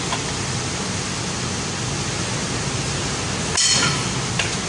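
Steady low machinery hum, with one sharp metallic clink of a tool against the steel flange bolts about four seconds in and a few faint ticks of metal on metal.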